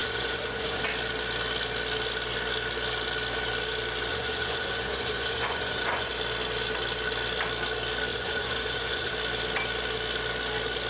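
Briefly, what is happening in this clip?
Borewell drilling rig running steadily under load: a loud, constant machine noise with a steady whine and no pauses.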